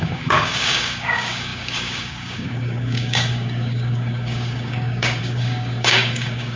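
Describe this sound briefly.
Cassava being peeled by hand with a knife over a plastic bag: a few sharp clicks and crackles of the knife through the tough peel and the plastic rustling.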